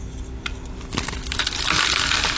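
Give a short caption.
Hands crushing dyed gym chalk slices topped with glitter.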